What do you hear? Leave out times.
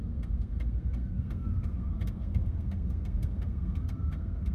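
Emergency vehicle siren heard from inside a moving car over steady engine and road rumble.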